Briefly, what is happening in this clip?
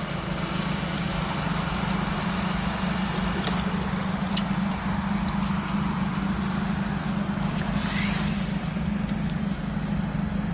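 Twin Yamaha outboard engines idling with a steady low hum.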